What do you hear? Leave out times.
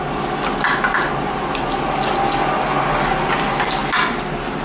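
A plastic spoon clicking and scraping against an aluminium foil takeout container, a few separate sharp clicks spread out, with chewing between them over a steady low hum.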